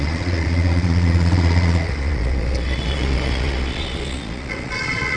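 Street traffic: a motor vehicle's engine passes close by with a low rumble that swells in the first two seconds. Near the end, a vehicle horn sounds for about a second.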